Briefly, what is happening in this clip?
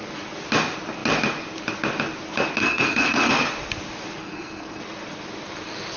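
A ceramic mug tapped and knocked over a plastic tub as the last flour is shaken out.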